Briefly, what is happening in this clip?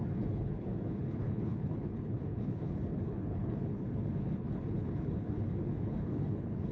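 Airbus A320 touching down and rolling out, heard from inside the cabin over the wing: a loud, steady rumble of engines and landing gear.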